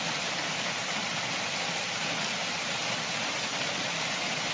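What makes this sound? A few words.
rain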